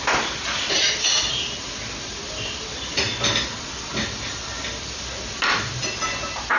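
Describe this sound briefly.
Cookware and utensils clinking and knocking at the stove.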